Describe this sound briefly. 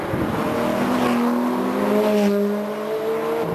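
Sports cars with V8, V10 and V12 engines, among them a Lamborghini Gallardo, accelerating hard past one after another, each engine note climbing and dropping sharply at every upshift.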